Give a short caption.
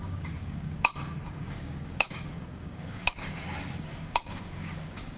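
Small pointed hammer pecking a flat stone grinding slab (sil) to re-roughen its grinding face.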